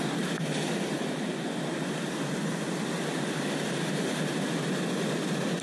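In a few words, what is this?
ocean waves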